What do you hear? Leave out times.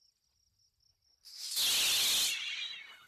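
A coiled bandsaw blade tossed out and springing open.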